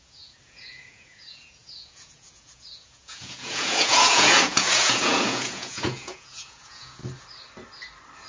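A small bird chirping faintly over and over, two or three short chirps a second. About three and a half seconds in comes a loud rustling of the sketchbook being handled and shifted on the table, lasting a few seconds and ending in a couple of knocks.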